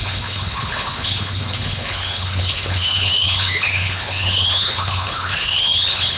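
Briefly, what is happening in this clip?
Forest ambience.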